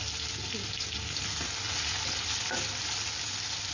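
Chopped onions sizzling in hot oil in a metal wok-shaped pan, stirred with a spatula that scrapes and taps against the pan a few times.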